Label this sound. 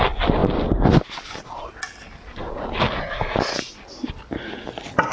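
peeling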